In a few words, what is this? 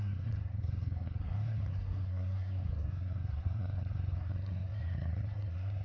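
motorcycle engine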